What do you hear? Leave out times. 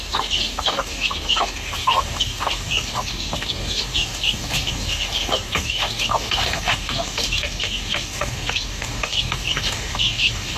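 Free-range backyard chickens clucking.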